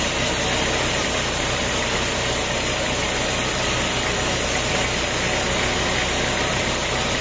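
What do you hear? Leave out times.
Band sawmill cutting lengthwise through a hard, heavy acacia log: a loud, steady sawing noise over the hum of the mill's drive, unbroken throughout.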